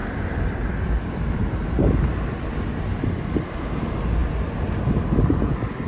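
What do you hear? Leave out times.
Steady engine and road rumble from inside a moving car.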